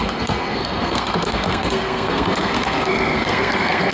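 O-gauge three-rail model of a Long Island Rail Road M7 electric train running along its track: a small electric motor whirring, with a scattering of sharp clicks from the wheels on the rails, growing louder as it approaches.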